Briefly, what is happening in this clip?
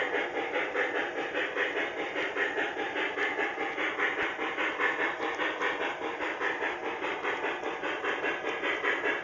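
Onboard sound system of an MTH HO model of the Pere Marquette 1225 2-8-4 Berkshire steam locomotive playing steady, rhythmic steam chuffing as the train runs, thin and without deep bass.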